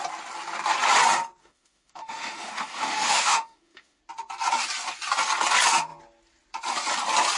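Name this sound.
wall scraping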